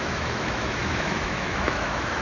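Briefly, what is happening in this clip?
Steady wash of sea surf breaking on shore rocks, mixed with wind buffeting the microphone.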